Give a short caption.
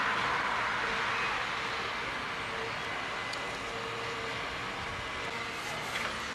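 John Deere 1470E forestry harvester working, its engine running steadily.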